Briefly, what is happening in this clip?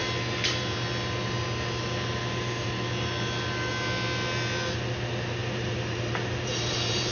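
Stationary woodshop machines milling red oak boards.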